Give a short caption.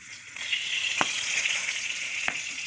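Cooking oil poured into a hot kadhai, sizzling.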